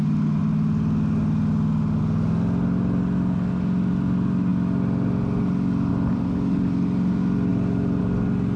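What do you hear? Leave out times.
Jet boat's engine running steadily at speed, with the rush of its water jet and the water.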